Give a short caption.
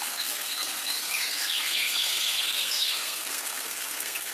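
Steady trickling-water sound like a small stream.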